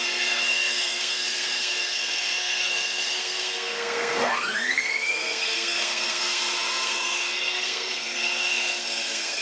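A Hitachi sliding compound miter saw runs at full speed with a steady high whine while it trims a blade's width off glued-up wooden boards. About four and a half seconds in, the motor drops off and is triggered again, rising quickly back up to speed for the next cut.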